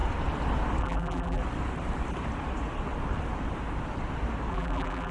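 City street ambience with a steady hiss of traffic noise and a continuous low rumble.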